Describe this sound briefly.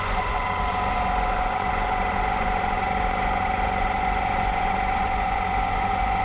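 Motorcycle engine running steadily at cruising speed, with a heavy low rumble of wind noise on the microphone.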